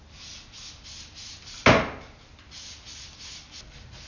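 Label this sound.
sanding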